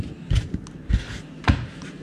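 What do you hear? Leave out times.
A stack of trading cards handled and squared in the hands: about five soft, dull knocks and light rustles of the cards.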